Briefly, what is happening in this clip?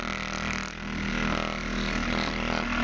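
Rockford Fosgate Crescendo mid-bass speaker driven with a 40 Hz test tone at full clip, giving a loud, heavily distorted buzzing drone from its stabbed and cut cone. The sound wavers as a hand pushes on the cone.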